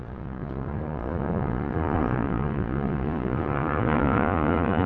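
Delta Boeing 757-232's Pratt & Whitney PW2037 turbofans at climb power just after takeoff, a jet engine rush growing steadily louder as the airliner closes in, with a whining tone coming in over the second half.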